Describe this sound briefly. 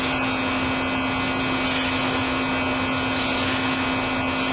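Steady one-tone hum over an even hiss, the background of a webcam's audio feed.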